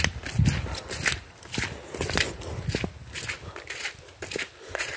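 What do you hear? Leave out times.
Footsteps walking steadily on a wet, leaf-covered mud track, each step a soft crunch and squelch through the leaves and mud.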